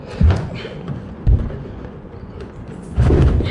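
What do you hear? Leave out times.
Feet in sneakers stomping on an inflated latex balloon: about eight dull thuds, the later ones louder.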